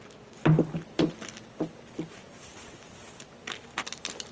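A plastic traffic cone thrown down lands with a hollow knock about half a second in and bounces three more times, then footsteps near the end.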